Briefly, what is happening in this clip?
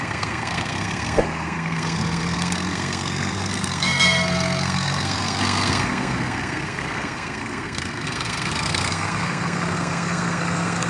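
Diesel engines of a farm tractor and a backhoe loader working a loaded trailer out of deep mud.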